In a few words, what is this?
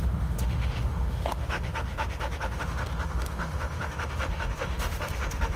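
dog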